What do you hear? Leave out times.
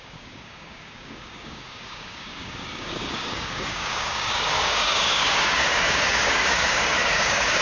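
Amtrak Acela Express high-speed electric trainset passing close by at speed.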